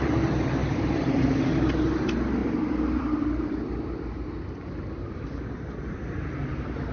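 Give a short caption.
A car passing close by on the street.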